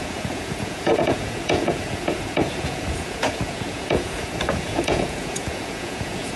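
Irregular light clicks and taps on a clear plastic tub as wooden feeding tongs offer a hornworm to a pacman frog, about a dozen over the first five seconds.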